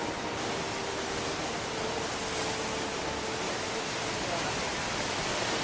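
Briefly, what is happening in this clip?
Wind blowing hard over the camera microphone.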